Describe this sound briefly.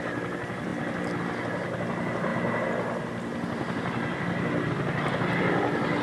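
Firefighting helicopter hovering at a distance.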